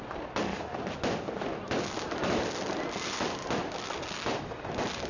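Aerial fireworks bursting in rapid succession: a dense, continuous run of bangs and crackles.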